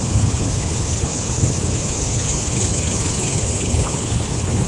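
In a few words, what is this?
cicadas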